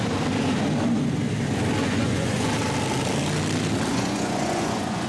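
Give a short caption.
Several motorcycles racing, their engines revving up and easing off again and again in overlapping rising and falling waves.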